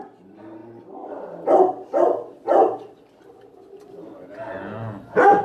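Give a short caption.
Dog barking in rapid runs of several sharp barks, with short pauses between the runs.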